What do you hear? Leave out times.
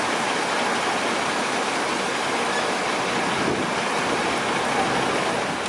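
Steady outdoor city street noise: a continuous hiss of traffic passing on a busy road.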